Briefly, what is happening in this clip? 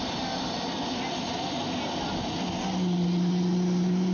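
Two-seat F/A-18 Hornet's twin jet engines running at idle, a loud steady rush of jet noise.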